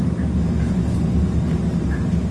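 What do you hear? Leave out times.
Steady low background rumble, with a few faint clicks as a small cardboard product box is handled.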